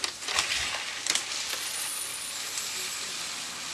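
Garlic frying in oil in a pan, a steady sizzle, with a few light clinks of kitchen utensils in the first second or so.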